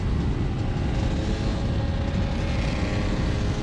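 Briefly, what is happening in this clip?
Moped engine running hard at high revs, its pitch slowly climbing as it gathers speed.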